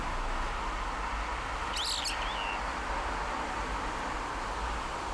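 Brown-eared bulbul giving two high, harsh calls about three and a half seconds apart, each ending in a short whistled tail note, over a steady low background hiss.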